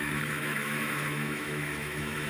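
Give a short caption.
ATV engine running hard at a steady, high speed, holding one pitch with only slight wavering, in a concrete underpass.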